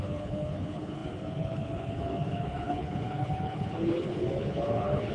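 Electric train heard from inside the carriage as it pulls away from a station: the motors whine in a few tones that rise slowly in pitch as it picks up speed, over a steady rumble of the wheels on the track. A second rising whine joins about four seconds in.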